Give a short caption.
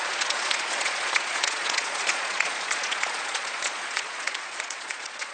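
Concert audience applauding, many hands clapping with individual claps standing out, gradually fading out.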